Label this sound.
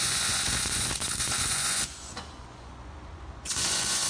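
welder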